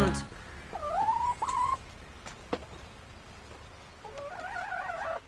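An animal calling: a short call rising in pitch about a second in, then a quick, wavering call near the end, with a few faint clicks between.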